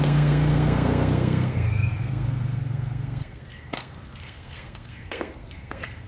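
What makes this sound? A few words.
motor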